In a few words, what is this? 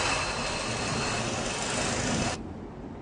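sewing machine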